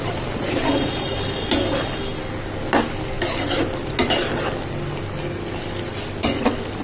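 Steel ladle stirring a simmering jackfruit-seed curry in a pan, with about six sharp clinks of the ladle against the pan over a steady sizzle.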